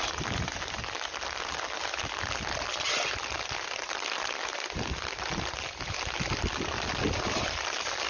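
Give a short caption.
Rain falling in a steady hiss, with irregular low thumps and rumbles underneath.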